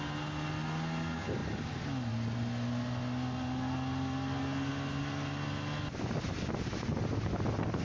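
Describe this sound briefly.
Tuk-tuk engine pulling away and accelerating, its pitch climbing through the gears with sudden drops at the gear changes.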